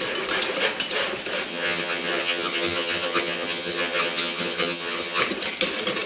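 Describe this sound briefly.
Wire whisk beating a creamy yogurt and mayonnaise sauce in a small bowl.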